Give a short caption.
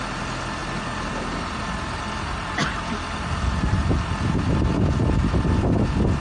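Backhoe loader's diesel engine running steadily while the rear backhoe digs in soil and rubble.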